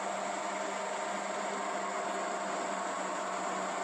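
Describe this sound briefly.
Heavy truck's diesel engine pulling a heavy trailer load uphill, a steady drone with a held low hum.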